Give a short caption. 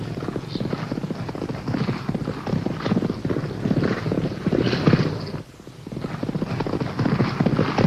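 A single horse galloping over dry ground: rapid, continuous hoofbeats.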